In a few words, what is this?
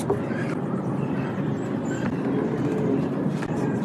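hand brushing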